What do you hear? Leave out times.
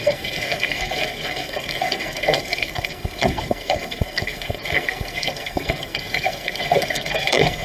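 Water rushing and splashing along a racing canoe's hull as it is paddled at speed, with the irregular splash of paddle strokes.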